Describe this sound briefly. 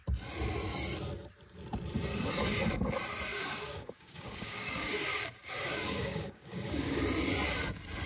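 Steel wire brush scrubbing rust off a grass-shear blade that lies on a wooden table, in back-and-forth strokes.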